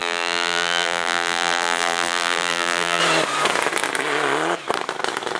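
Mitsubishi Lancer Evo IX rally car's turbocharged four-cylinder engine at full throttle, the pitch rising as it approaches and growing louder as it passes close by. After that the note drops and rises again as it shifts down, with a string of sharp crackles and pops near the end.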